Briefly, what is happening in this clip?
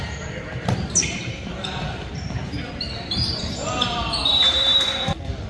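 Volleyball game sounds echoing in a large gymnasium: players' shouts and calls, with the ball being struck and bouncing on the hardwood floor.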